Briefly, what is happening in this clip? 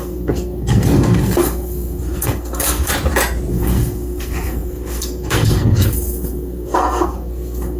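Yellow cornmeal being scooped and measured into a measuring cup by hand.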